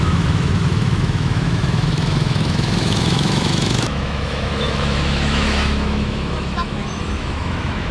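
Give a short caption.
Small motorcycle engine running steadily while riding along a street, with wind rushing over the microphone.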